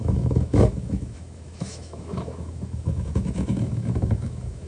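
Fine-tip black marker drawing on sketchbook paper: faint scratching, with low rubbing and bumping from the hand and pad. Two short, sharper sounds stand out, the louder about a second in and another near two seconds.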